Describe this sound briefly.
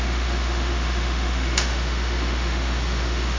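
Circuit breakers in a breaker panel snapping on one at a time.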